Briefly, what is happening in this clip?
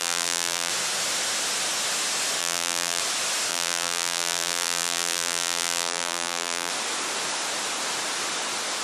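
Waterfall pouring down a rock face into a plunge pool.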